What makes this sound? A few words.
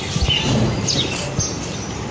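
ambience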